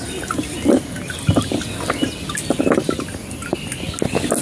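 Scattered soft knocks and rustles as a cast net and its rope are gathered up by hand on a platform of wooden logs.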